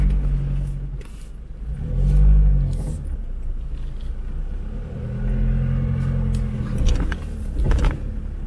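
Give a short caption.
Jeep Wrangler working along an off-road trail, its engine revving up and easing off several times, with scattered sharp clicks and knocks from the tyres on rough ground.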